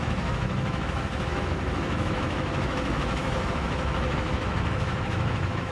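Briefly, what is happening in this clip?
Motor-driven sugarcane juice press running with a steady hum, its steel rollers crushing stalks of cane as they are fed through by hand.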